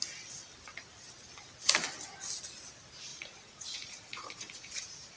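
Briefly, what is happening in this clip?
A sheet of paper being folded and creased by hand: faint, sparse crinkles and rustles.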